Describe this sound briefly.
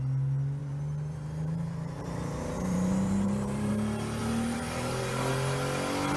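Turbocharged Toyota Supra 3.0-litre straight-six (2JZ-GE with a BorgWarner SXE61 turbo kit) pulling hard under load on a Dynojet rolling road, its engine note climbing steadily in pitch through the run.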